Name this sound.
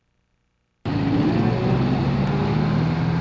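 cattle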